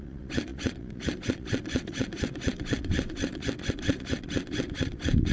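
An airsoft rifle firing a long string of rapid single shots, about four a second, with a short pause near the end of the string.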